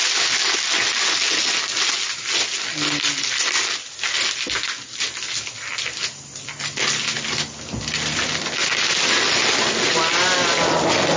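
Plastic mailer bag crinkling and rustling in irregular handfuls as it is torn open by hand, then clear plastic wrapping rustling as the wrapped sandals are pulled out.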